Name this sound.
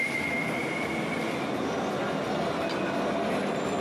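train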